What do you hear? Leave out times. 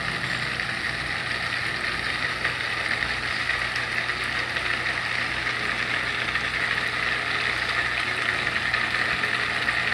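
Water trickling and splashing steadily from a small pump's outlet pipe into a miniature pond, over a low steady pump hum.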